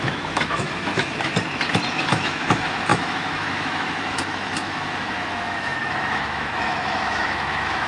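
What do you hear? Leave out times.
Outdoor construction-site sound: machinery running steadily.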